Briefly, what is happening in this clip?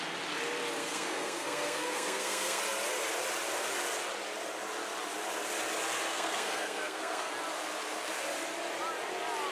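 A pack of IMCA Northern SportMod dirt-track race cars running laps together, their engines revving up and easing off in turns as they circle the oval and pass close by.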